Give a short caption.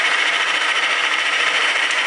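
A jigsaw clamped upside down in a vise, used as a power file on a small steel plate.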